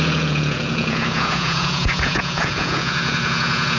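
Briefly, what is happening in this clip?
Old truck's engine running just after a cold start.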